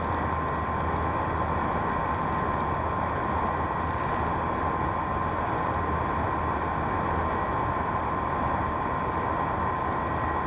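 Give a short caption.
Onboard recording of a radio-controlled P-51D Mustang model plane in flight: its electric motor and propeller run at a constant, steady whine over a rush of noise from the airflow, with no change in throttle.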